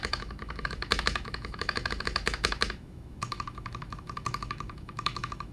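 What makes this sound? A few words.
mechanical keyboard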